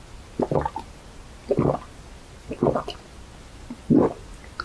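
Gulping swallows of water, five of them about a second apart.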